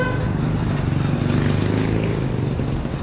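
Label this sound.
vehicle horn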